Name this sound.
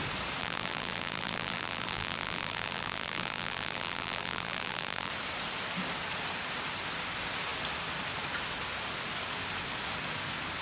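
rain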